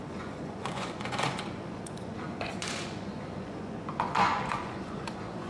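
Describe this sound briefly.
Irregular light clicks and taps, a few with a short ring, from a screwdriver and hands handling the plastic case of an HP Pavilion dv6000 laptop as it is taken apart.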